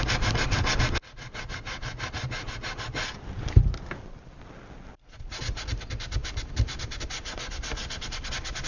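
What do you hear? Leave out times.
250-grit sandpaper rubbed back and forth by hand on a wooden model-ship transom block, shaping it in quick, even strokes.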